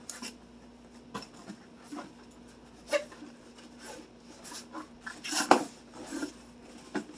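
Irregular clicks and knocks of tools and metal parts of a rear bicycle rack being handled during disassembly, over a steady low hum. The loudest knocks come at the very start and about five and a half seconds in.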